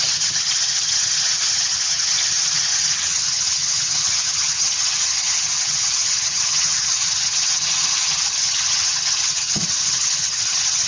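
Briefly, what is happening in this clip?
Lamb rib pieces sizzling steadily on a hot grill pan over a high flame.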